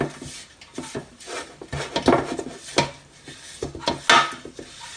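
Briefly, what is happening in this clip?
Silicone pastry brush spreading oil over a metal baking tray.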